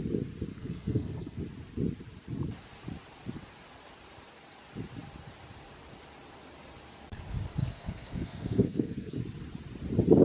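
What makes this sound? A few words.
insects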